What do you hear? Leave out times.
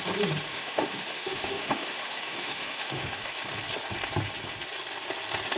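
Gilthead sea bream and vegetables frying in a hot pan: a steady sizzle with a few light clicks.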